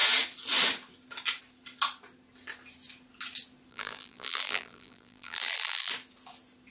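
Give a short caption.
A sheet of printed paper torn with the teeth and chewed.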